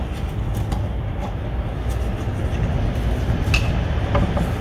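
A few faint clicks and light knocks of metal brake parts being handled, over a steady low background rumble.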